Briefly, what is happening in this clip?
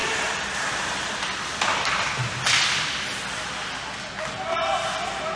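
Ice hockey play in an echoing indoor rink: a few sharp cracks of hockey sticks and puck.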